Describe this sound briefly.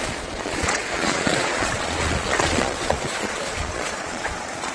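Shallow rocky stream running steadily over stones.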